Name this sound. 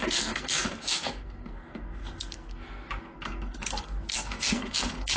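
ratchet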